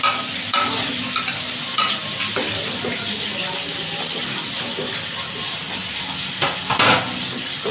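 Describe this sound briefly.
Whole galunggong (round scad) shallow-frying in hot oil in a pan: a steady sizzle.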